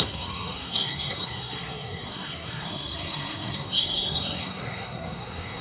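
Hydraulic bar cutter shearing a steel rebar with a sharp crack about a fifth of a second in, over the steady low hum of its electric-motor hydraulic power pack. A lighter click follows near four seconds, with a few high chirps.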